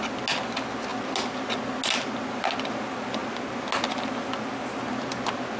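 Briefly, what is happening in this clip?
Plastic disc-bound notebook discs being pressed onto the punched edge of a thin plastic cover sheet: about ten sharp, irregularly spaced clicks.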